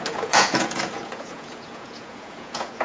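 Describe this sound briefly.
Sharp plastic clicks and snaps, about a dozen at irregular intervals, as the plastic hinge cover strip above a laptop keyboard is pried loose and its clips pop free.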